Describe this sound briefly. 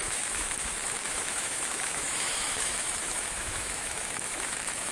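Steady hiss of a flooded, muddy stream rushing and churning under a stone bridge.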